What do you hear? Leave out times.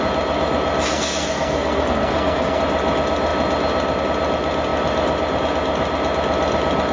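Diesel train engine running steadily with a rapid, even throb.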